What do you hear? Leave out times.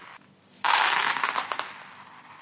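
Small plastic beads, rings and little balls clattering and rattling across a hard laminate floor in several bursts, played backwards, so some bursts swell up and cut off abruptly.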